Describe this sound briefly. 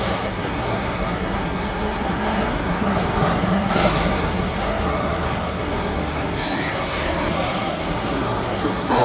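A gas (LPG) forklift working in a warehouse: a steady engine hum.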